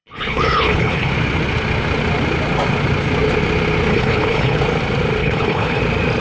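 Hino tour coach's diesel engine running at low speed as the bus manoeuvres, coming in after a brief silence. There is a short pitched chirp about half a second in.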